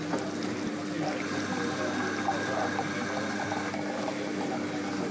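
TopBrewer coffee machine brewing a cappuccino: a steady pump hum with liquid filling sounds. A sharp knock comes right at the start, with a few light clicks later.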